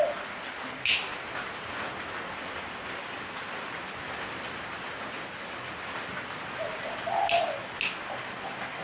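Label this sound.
dove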